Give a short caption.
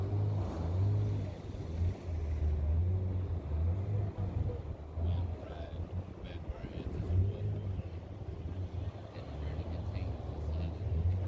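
Wooden fishing canoe under way on open water: a low, fluctuating rumble from the boat and wind on the microphone, with indistinct voices throughout.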